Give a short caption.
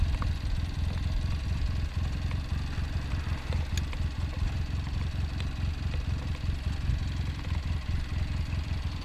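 1972 Triumph Tiger motorcycle's parallel-twin engine running steadily.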